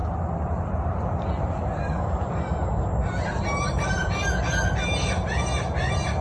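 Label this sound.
bird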